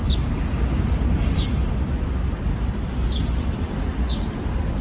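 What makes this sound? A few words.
jet airliner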